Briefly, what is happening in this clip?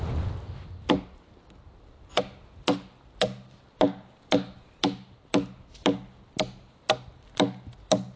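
A heavily modified MOD survival knife chopping into a seasoned, dead-standing log that is getting hard.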